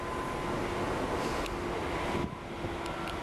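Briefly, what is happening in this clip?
Running noise inside a Tobu 9000 series commuter train car in motion: a steady rumble of wheels on rail with a faint steady hum, and a few sharp clicks.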